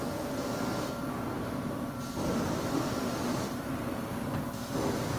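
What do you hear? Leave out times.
Hot-water extraction carpet cleaner's vacuum pulling air through the hose and wand: a steady hiss with a whistle.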